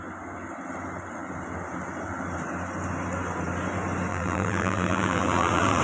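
Loaded diesel truck's engine pulling steadily uphill under load as it approaches, its low engine hum and road noise growing louder throughout.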